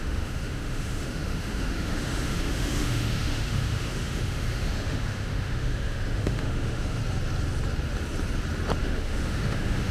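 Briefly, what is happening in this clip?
Steady traffic on a rain-wet city road: cars and motorbikes passing, their engines and tyres on the wet surface making a continuous hiss with a low hum that swells and fades.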